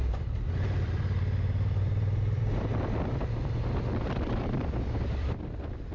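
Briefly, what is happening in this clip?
Honda NT1100 motorcycle being ridden: its parallel-twin engine running steadily under wind and road noise.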